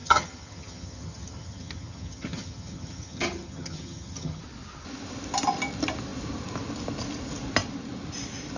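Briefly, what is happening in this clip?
Clinks and knocks of aluminium cooking pots and lids.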